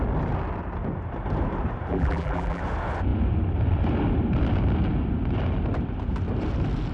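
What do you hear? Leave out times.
A 31-storey reinforced-concrete tower collapsing in an implosion: a continuous heavy rumble of crashing concrete with sharp cracks scattered through it.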